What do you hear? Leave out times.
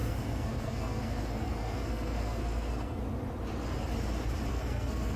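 Bus engine running steadily while the bus drives, with road and cabin noise heard from the front of the passenger cabin.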